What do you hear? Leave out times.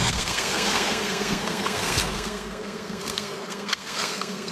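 A swarm of bees buzzing in a steady hum around their nest as the comb is pulled from its branch, with rustling of grass and leaves.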